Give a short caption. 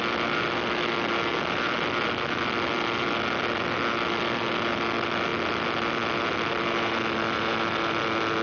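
An aircraft engine running steadily, a constant pitched drone over rushing noise.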